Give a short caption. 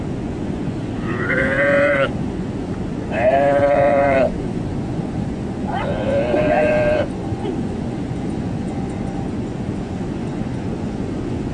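A calf bleating in short, wavering calls, about six in all, in two bunches with a long gap between them.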